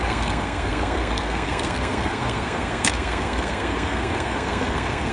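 River water running steadily, an even wash of flowing-water noise, with one sharp click about three seconds in.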